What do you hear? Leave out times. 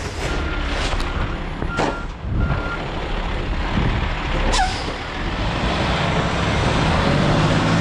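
Garbage truck engine running and repeatedly revving up and down.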